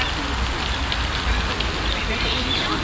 cologne, stadtgarten, parkbank, park mitte
stereofeldaufnahmen im september 07 mittags
project: klang raum garten/ sound in public spaces - in & outdoor nearfield recordings
2 May 2008, 15:30